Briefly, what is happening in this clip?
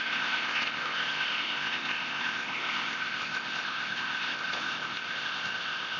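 Small CNC milling machine running steadily with its spindle spinning.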